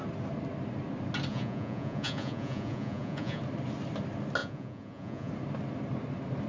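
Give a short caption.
Steady low rumble of the stove burner under a covered wok of squid and napa cabbage cooking, with a few sharp metal clicks.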